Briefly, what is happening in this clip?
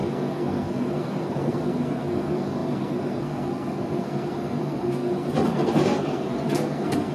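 Low-floor tram running, heard from inside the passenger saloon: a steady hum of motor tones over rolling noise.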